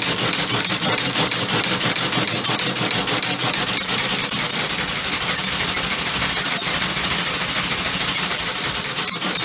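Homemade crankshaft-type compressed-air piston engine running, its exhaust puffing in a fast, even rhythm with a strong hiss of escaping air.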